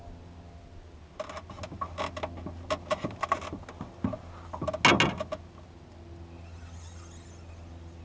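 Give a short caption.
Small outboard motor idling steadily with a low, even hum.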